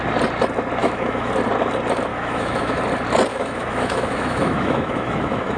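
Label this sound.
scooter engine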